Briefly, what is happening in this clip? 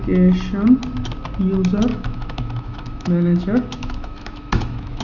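Computer keyboard typing: irregular runs of keystroke clicks.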